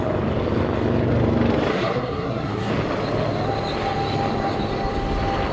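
HAL Dhruv display helicopter flying past: steady rotor noise with its turbine whine, which rises in pitch about halfway through and then holds steady.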